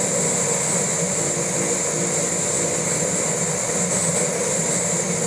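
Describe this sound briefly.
Steady rushing road and wind noise of a car driving at speed on an asphalt highway.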